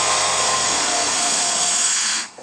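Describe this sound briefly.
The 5.0L Vortec V8 of a 1997 GMC K1500 pickup running with a loud rushing hiss.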